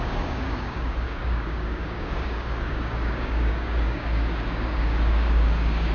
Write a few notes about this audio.
stereofeldaufnahmen im mai 08 - mittags, project: klang raum garten/ sound in public spaces - in & outdoor nearfield recordings